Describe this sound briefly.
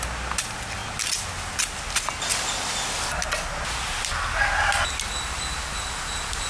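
Cauliflower florets being snapped and broken apart by hand, a scattered series of short, crisp snaps.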